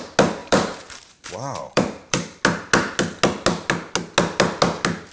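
Heath toffee bars being pounded inside a zip-top plastic bag on a wooden cutting board with a blunt tool: a run of sharp whacks on the wood, about three a second, with a short break about one and a half seconds in.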